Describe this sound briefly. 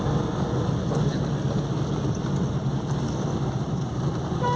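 Steady in-car noise of a car driving on a wet road.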